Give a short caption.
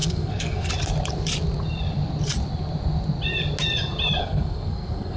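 A buck's hooves stepping through dry leaves and brush close by, irregular crunches and snaps, over a steady high tone and a low hum.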